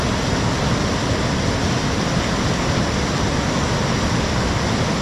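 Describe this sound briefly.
Fast mountain river rushing over rocks: a steady roar of water.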